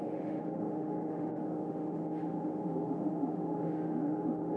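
Steady hum of several held tones from the Tama Toshi Monorail 1000 series car's motors and electrical equipment, heard from on board and even in level throughout.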